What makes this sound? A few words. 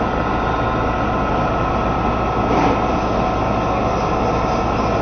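milling machine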